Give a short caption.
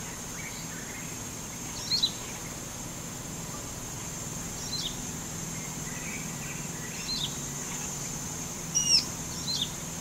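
Birds calling over a steady high insect trill.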